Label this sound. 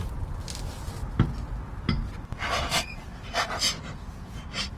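breathing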